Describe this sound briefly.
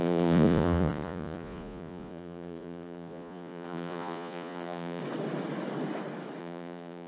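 Small waves washing up a sandy shore and drawing back.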